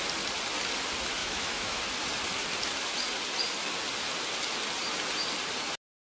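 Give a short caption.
Steady rush of a waterfall.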